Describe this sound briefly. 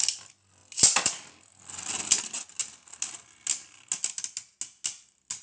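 Two Beyblade spinning tops battling in a plastic stadium. First comes a rasping whir with several loud clacks as they collide.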